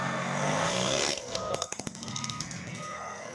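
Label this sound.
truck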